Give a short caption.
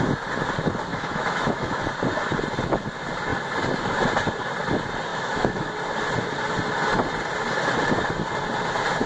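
Running noise of an LHB passenger coach at speed, heard from on board: a steady rumble and rush of wheels on the track, with many small irregular knocks.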